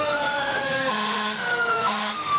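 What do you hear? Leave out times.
Fire engine sirens winding up quickly and falling slowly in pitch, over and over, with more than one siren overlapping.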